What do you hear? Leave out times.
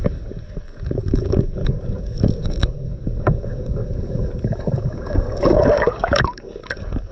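Muffled underwater water noise.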